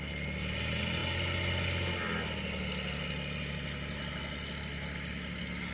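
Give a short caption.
Light propeller aircraft engine running at low power as the plane taxis past.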